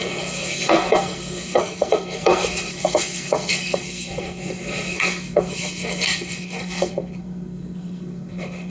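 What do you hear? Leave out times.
Fingers rubbing oil around the inside of a mixing bowl.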